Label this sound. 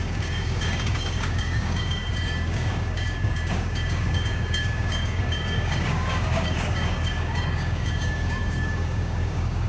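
miniature train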